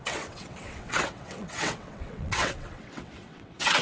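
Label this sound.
shovel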